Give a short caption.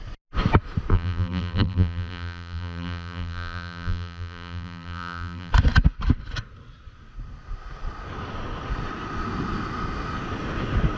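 Wind buffeting the microphone over breaking surf, with sharp knocks as the rod and spinning reel are handled.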